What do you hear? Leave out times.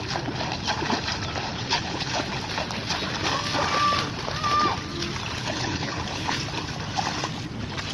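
Shallow water splashing and sloshing in irregular bursts as a hand push net is shoved through a flooded rice paddy and feet wade through the water.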